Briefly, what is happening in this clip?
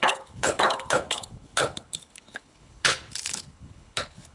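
A hatchet chopping and splitting small pieces of wood on a wooden chopping block.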